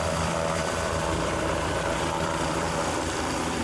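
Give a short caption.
Helicopter overhead, its rotor and engine making a loud, steady drone with deep steady tones.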